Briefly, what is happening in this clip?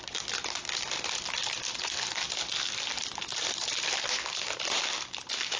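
Clear plastic shrink wrap being peeled off and crumpled.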